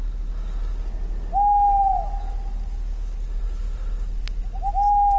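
An owl hooting twice, a few seconds apart; each hoot is a single steady note, shorter than a second, that dips at its end. A couple of faint sharp clicks come just before the second hoot.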